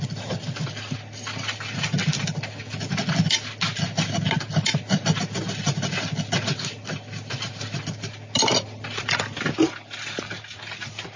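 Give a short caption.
A knife scraping the scales off a fish on a cutting board, in quick rasping strokes with now and then a sharp click of the blade.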